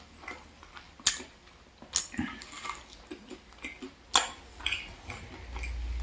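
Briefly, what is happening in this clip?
Close-miked chewing and crunching of crispy thin-crust pizza, with many short, crisp crackles throughout.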